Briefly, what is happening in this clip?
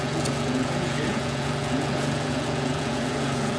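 Sponge scourer ultrasonic welding and cutting machine running: a steady mechanical hum with a few scattered faint clicks.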